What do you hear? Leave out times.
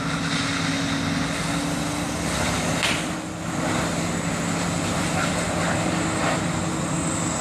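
Fire apparatus diesel engine running at raised revs to drive its pump: a steady drone with a fainter high whine, both drifting slowly up and down in pitch.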